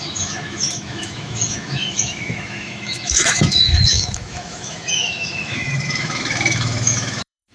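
Birds chirping faintly in the background, with short high calls and a few gliding ones. About three and a half seconds in there is a single sharp knock as a silicone spatula goes into the pan to stir the sauce.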